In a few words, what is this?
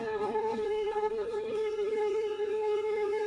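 conch shell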